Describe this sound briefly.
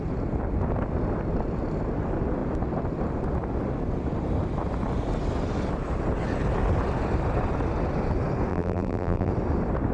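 Wind buffeting the microphone over the steady running of a motor scooter riding along a road, with engine and tyre noise underneath.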